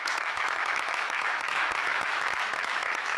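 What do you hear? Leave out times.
Congregation applauding.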